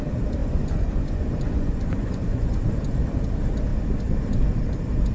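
Steady low rumble of road and engine noise inside a moving Honda car's cabin.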